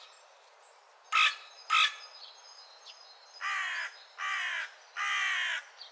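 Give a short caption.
Carrion crows cawing.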